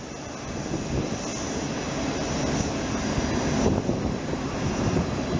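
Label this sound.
jet engine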